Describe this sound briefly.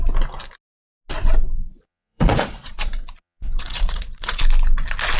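Foil trading-card pack torn open and its wrapper crinkled, after a small cardboard card box is handled. The sound comes in about five short bursts of crinkling and tearing with silent gaps between them.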